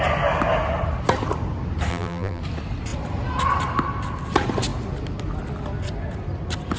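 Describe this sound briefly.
Tennis ball hit back and forth with rackets in a rally.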